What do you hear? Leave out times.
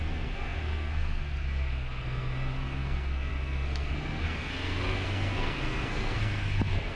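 Suzuki Grand Vitara's four-cylinder petrol engine running at low speed.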